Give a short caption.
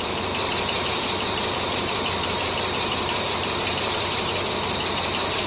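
Diesel locomotive engine idling steadily at close range, a deep, even drone with a thin steady high whine over it.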